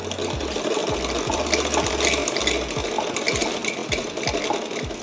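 Freshly serviced Usha sewing machine stitching cloth at a steady speed, a fast, even clatter of the needle mechanism.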